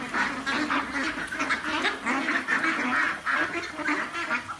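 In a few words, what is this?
duck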